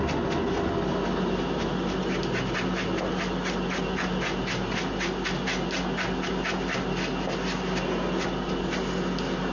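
Paintbrush bristles scratching over the velvety cap of a scarletina bolete in quick, repeated strokes, about four a second, brushing off dirt.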